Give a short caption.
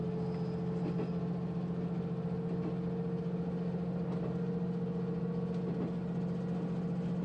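Diesel engine of a KiHa 185 series railcar, heard from inside the passenger car, running under power with a steady low drone.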